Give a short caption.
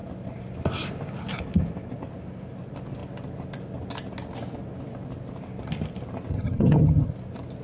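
Metal squeeze-handled kitchen scoop working through a bowl of shortcake dough and dropping balls of it into a pot: scattered light clicks and clinks of the scoop against the bowl and pot.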